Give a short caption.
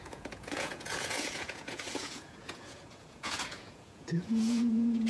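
Packaging crinkling and rustling in short bursts as it is handled.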